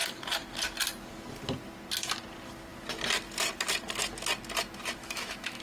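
Small screwdriver turning screws out of a plastic multimeter case: irregular sharp clicks and ticks, some in quick runs, from the tool's tip and the case being handled.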